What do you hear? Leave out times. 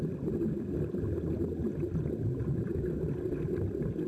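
Steady underwater rumble and bubbling of air streaming out of air-fed diving helmets, heard through an underwater camera housing.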